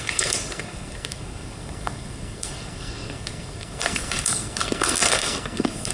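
Foil wrapper of a chocolate bar crinkling in the hand, briefly at the start and again for a couple of seconds past the middle, with quiet between.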